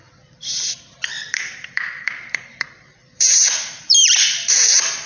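Indian ringneck parakeet calling: a hiss-like rasp and a run of about six sharp clicks, then two loud harsh screeches with a short whistled note that swoops down in pitch between them.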